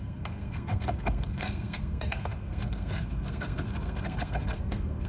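A tool scraping and clicking against carbon in a two-stroke brush cutter's exhaust, loosening a heavy build-up that has clogged it.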